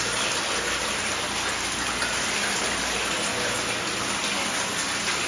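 Steady hiss of falling water, with a faint low hum underneath.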